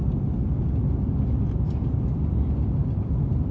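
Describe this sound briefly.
Steady low rumble of an airliner's engines and rushing air heard from inside the passenger cabin on final approach for landing, with flaps extended.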